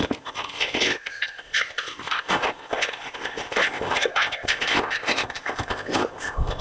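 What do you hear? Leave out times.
Metal junk and wire pulled off a metal shelf and dropped into a plastic trash can: an irregular run of sharp knocks, clinks and jangles that thickens into a continuous clatter.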